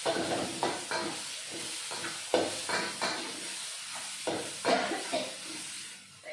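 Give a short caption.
Ground spice paste sizzling in hot oil in a metal pan.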